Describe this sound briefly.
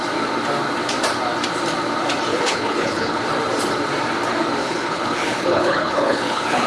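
Steady classroom room noise heard through a lecture microphone, with faint voices in the background and a few small clicks.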